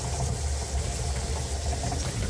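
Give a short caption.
Kitchen faucet running, with water rushing down through the sink's basket-strainer drain and pipes under the sink: a steady flow as the freshly resealed drain is tested for leaks.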